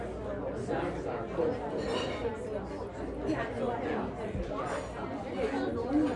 The sounds of lunch time at Donatellis
Minnesota, United States